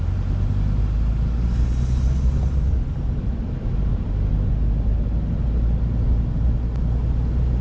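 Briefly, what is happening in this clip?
Subaru WRX driving: a steady low engine and road rumble.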